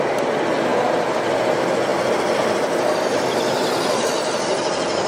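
Steady, even din of a busy indoor hall, with no single sound standing out.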